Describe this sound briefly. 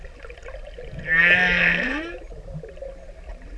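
Male humpback whale singing.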